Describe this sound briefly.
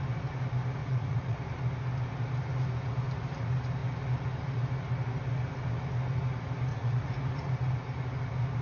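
Washing machine running with a steady low hum that does not let up.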